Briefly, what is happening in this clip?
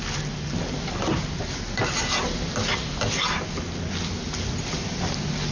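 Slotted spatula stirring and scraping through potatoes, onions and egg in a nonstick kadai, in short irregular strokes over a steady frying sizzle. The raw egg is being scrambled into the potato-onion fry.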